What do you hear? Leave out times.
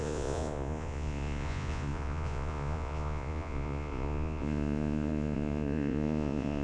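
Enduro dirt bike engine revving as it rides, its pitch climbing in repeated rising sweeps and dropping back between them, over a heavy low rumble.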